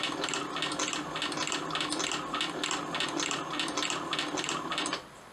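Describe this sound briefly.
Old black Singer industrial sewing machine stitching leather.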